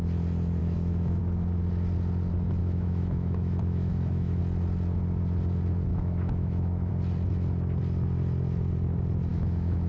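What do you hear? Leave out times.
Yamaha XSR155's single-cylinder 155 cc four-stroke engine running at a steady engine speed through a homemade full-system exhaust while cruising.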